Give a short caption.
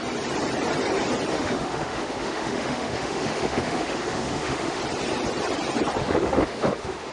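Heavy rainstorm.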